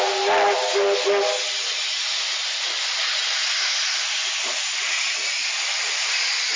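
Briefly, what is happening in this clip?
Steam locomotive pulling away: a loud steady hiss of venting steam.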